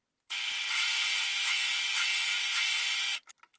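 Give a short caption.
Drill press running as a twist bit drills through 3 mm steel plate in a machine vise.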